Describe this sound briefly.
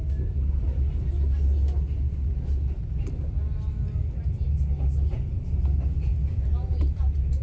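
Steady low rumble of a moving passenger train heard from inside the carriage, with faint voices here and there.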